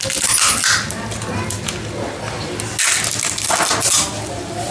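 Crinkling and rustling handling noise from a roll of tape and its plastic wrapping being handled, in two spells: one near the start and a louder one starting sharply about three seconds in.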